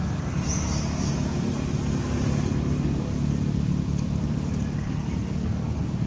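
Steady low rumble of road traffic, with a short high-pitched chirp about half a second in.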